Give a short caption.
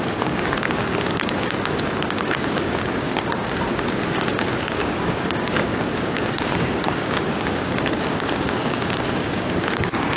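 Light rain falling on grass and leaves: a steady soft hiss with many scattered sharp drop ticks.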